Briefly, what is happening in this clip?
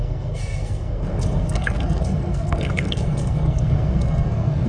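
Water dripping and splashing onto a wet concrete floor as a baby monkey is washed by hand.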